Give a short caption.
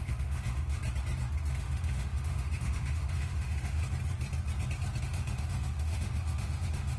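Chevrolet Nova's 383 V8 idling steadily, a loud, even low rumble from the exhaust.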